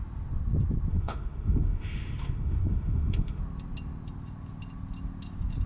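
A gloved hand working a lug nut on a wheel stud: a few dull knocks and a sharp click early on, then a run of small metallic ticks, over a steady low hum.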